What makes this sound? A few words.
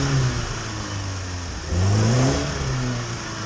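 car engine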